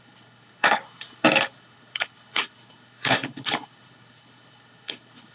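Copic alcohol markers being handled: a string of short plastic clicks and clatters, caps snapping and markers set down and picked up, the loudest click about three seconds in.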